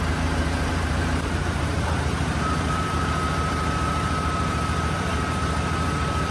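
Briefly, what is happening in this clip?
JCB telehandler's diesel engine running steadily under hydraulic load as its boom lifts an engine pack. The engine note changes a few times.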